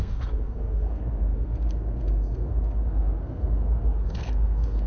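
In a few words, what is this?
camera shutter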